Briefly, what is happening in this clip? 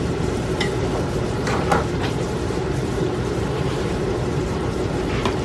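Pancakes sizzling in butter and oil in a nonstick frying pan, with a steady low hum underneath. A spatula knocks against the pan a few times as they are turned.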